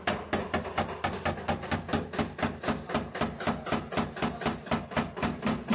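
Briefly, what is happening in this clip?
A paintless dent repair tap-down hammer knocking down high spots on a car's sheet-metal fender.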